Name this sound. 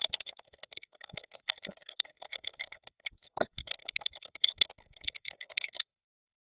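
wrench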